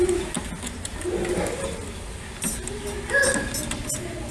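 Small scattered clicks and taps as fingers work a flat flexible ribbon cable into the connector on an LCD TV's T-CON board, the cable being hard to seat.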